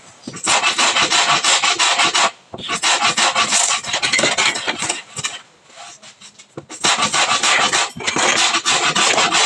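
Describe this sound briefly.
Hand tool rasping and scraping along the edge of a ceiling board in fast back-and-forth strokes, in several long bouts with short pauses between them.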